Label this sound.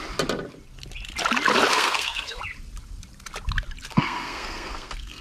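splashing fish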